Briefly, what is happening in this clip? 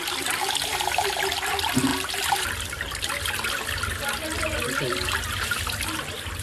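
Water running steadily from pipe spouts and splashing down onto a bamboo mat.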